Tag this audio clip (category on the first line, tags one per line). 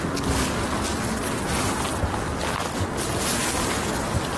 Sound effects > Human sounds and actions
foot
footsteps
grass
leaves
park
steps
walk
walking